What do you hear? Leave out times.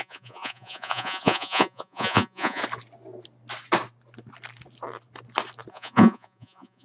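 Clear plastic shrink wrap being torn and crinkled off a sealed box of trading cards, and the box and its foil card packs handled: irregular crinkling and tearing with sharp clicks and taps.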